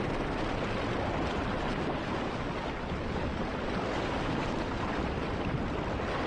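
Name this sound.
noise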